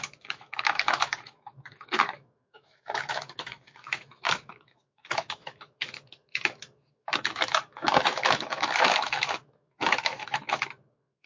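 Crinkly plastic bags of dried egg noodles rustling and crackling in irregular bursts as they are handled and turned over. The bursts stop near the end.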